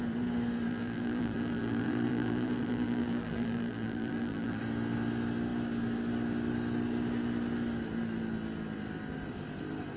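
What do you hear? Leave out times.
Motorcycle engine running on the move.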